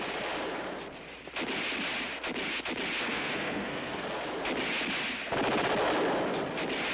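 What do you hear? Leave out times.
Heavy battle gunfire.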